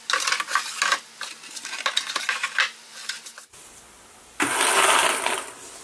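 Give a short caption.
Cardboard jigsaw puzzle pieces clicking and rattling.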